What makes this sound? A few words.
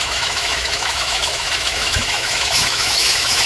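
stream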